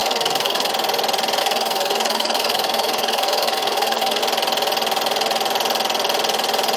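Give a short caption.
Steady mechanical whir of an 8mm film projector running, with a constant level and several fixed tones over a hiss.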